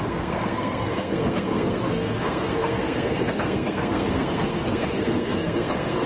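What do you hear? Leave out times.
Hankyu 7000-series electric train running slowly over the points and along the platform.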